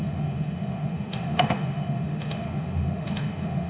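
Computer mouse clicking, about six sharp clicks, several in quick pairs like double-clicks, over a faint steady low hum.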